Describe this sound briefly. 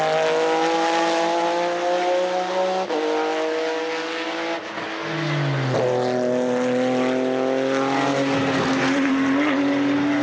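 Porsche 996 GT3 RSR race car's 3.6-litre flat-six engine at full throttle, its pitch climbing and dropping sharply at several quick upshifts.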